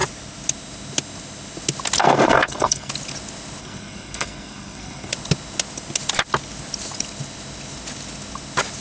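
Hands handling silicone motor wires on a carbon-fibre quadcopter frame while wire cutters snip them to length: scattered sharp clicks and ticks, with a louder rustling scrape about one and a half seconds in.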